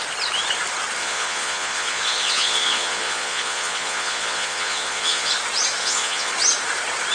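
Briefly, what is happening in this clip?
Small songbirds chirping and singing, many short high calls one after another, over a steady background hiss.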